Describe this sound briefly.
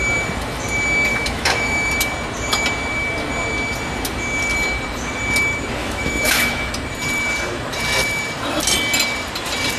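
Engine-shop work noise: a steady background hum with scattered metal clicks and knocks as a jet engine on its stand is handled.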